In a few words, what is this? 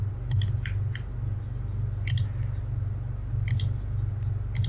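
computer mouse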